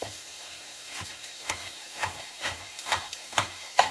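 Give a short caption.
Chef's knife chopping bell pepper on a plastic cutting board.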